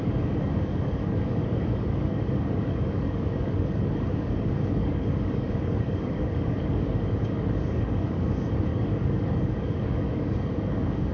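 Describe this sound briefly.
Cabin noise of an Airbus A319 with CFM56-5B engines, heard from a seat beside the wing on approach: a steady, loud rumble of airflow and engine, with a faint steady high whine above it.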